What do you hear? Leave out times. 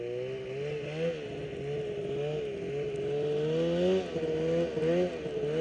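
Snowmobile engine running while pulling through deep powder.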